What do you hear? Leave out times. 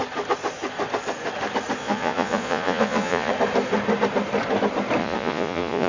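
Kerr Stuart Wren class narrow-gauge steam locomotive working a train.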